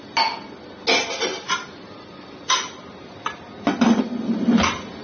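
Aluminium pressure-cooker lid handled and fitted onto the cooker: a string of sharp metallic clanks and scrapes, with a quick cluster of them about four seconds in as the lid goes on.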